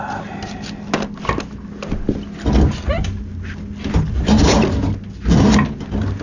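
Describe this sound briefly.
Electric drum-type drain-cleaning machine running, its spinning steel cable scraping and rattling through the worker's gloved hand as it is fed into a kitchen drain line clogged with grease.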